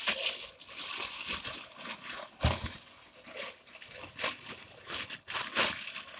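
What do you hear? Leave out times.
A clear plastic bag holding a parcel crinkles and rustles in irregular bursts as it is handled and opened.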